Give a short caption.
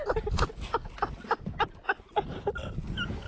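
A bass being landed with a net beside a fishing boat: rapid, irregular knocks and slaps.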